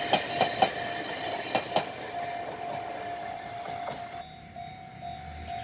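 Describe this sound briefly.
Chu-Kuang express train, hauled by an electric locomotive, passing at speed.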